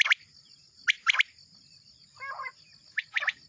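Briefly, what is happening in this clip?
Common quail calling.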